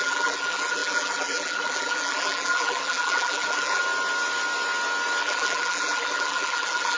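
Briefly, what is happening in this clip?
Pressure washer running steadily: a constant motor whine over the hiss of its water jet spraying a soaped rug.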